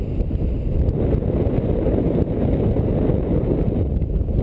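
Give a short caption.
Steady wind rushing over the microphone of a paraglider pilot in flight.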